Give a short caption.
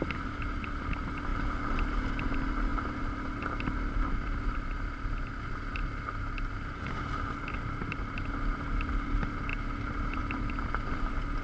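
BMW R1150GS Adventure's boxer-twin engine running steadily while the bike rides over gravel, under a low rumble of wind and road noise on the camera microphone, with scattered small ticks.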